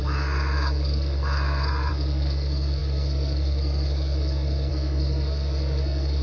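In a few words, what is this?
crow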